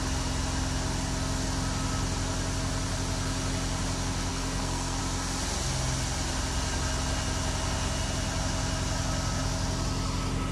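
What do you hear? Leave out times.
A Fiat 640 tractor's diesel engine running steadily while driving a wheat thresher.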